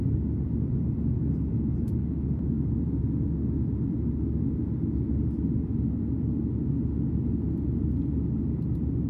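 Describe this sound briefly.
Steady low rumble of a Boeing 737 airliner's jet engines and airflow heard inside the cabin in flight, seated over the wing.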